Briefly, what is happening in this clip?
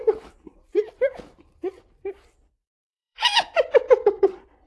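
Hyena giggling: several runs of rapid, short, high-pitched yelping notes, each run dropping in pitch, separated by short silences.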